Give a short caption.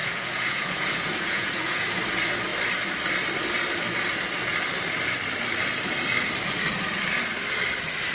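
Small electric motor and gearbox of a 3D-printed scale 0 model diesel locomotive running steadily along the track, a continuous high whine with wheels rolling on the rails.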